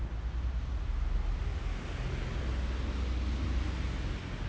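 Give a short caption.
Street traffic: cars passing one after another, their tyre and engine noise swelling and fading several times, over a low wind rumble on the microphone.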